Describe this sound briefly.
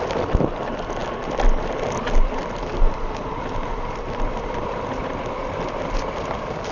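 RC car driving over grass and dirt: a steady motor whine over rattling and crackling from the wheels and chassis on rough ground.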